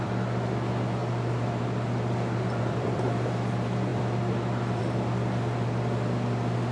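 Steady low mechanical hum with a constant hiss, unchanging throughout.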